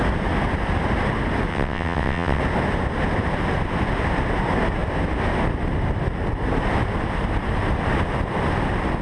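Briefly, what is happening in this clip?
Loud, steady wind rush buffeting the microphone at road speed, over the running parallel-twin engine of a 2008 Kawasaki Ninja 500R motorcycle.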